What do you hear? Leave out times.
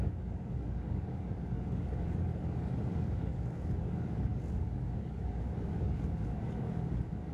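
Mercedes-Benz O-500RSD coach's diesel engine and road noise heard inside the cabin of the double-decker's upper deck while it drives at a steady pace: a continuous low rumble and hum, with a couple of faint clicks.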